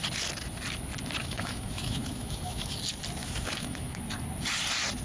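Boker DA048 folding knife slicing through a glossy paper flyer: crackling paper and small clicks as the blade works through, with one louder rasping slice about four and a half seconds in.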